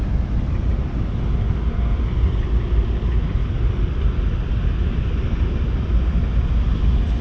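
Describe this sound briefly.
Steady wind rumble buffeting the microphone.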